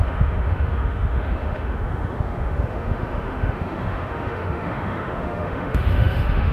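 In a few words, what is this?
jet aircraft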